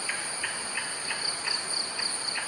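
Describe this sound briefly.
Chorus of forest insects.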